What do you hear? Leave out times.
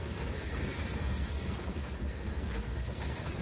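Freight train's tank cars and other freight cars rolling past at close range: a steady rumble and clatter of wheels on the rails.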